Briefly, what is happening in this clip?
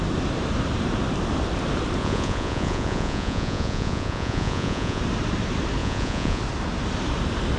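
Steady rush of a fast, high-running tailwater river.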